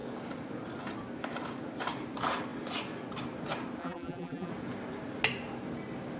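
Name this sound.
fork scraping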